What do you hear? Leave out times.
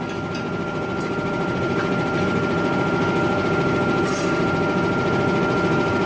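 Forge shop machinery running steadily with a held high whine over a lower hum, broken a few times by short sharp metal clanks.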